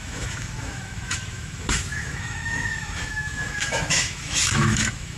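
A faint rooster crow, one long call falling slightly in pitch, over a few scattered knocks and scrapes of a shovel in damp soil, the loudest just before four and a half seconds in.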